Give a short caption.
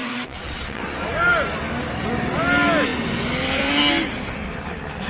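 Rally cars at full throttle: a Peugeot 207 S2000's engine climbs in pitch through the gears with brief drops at each shift.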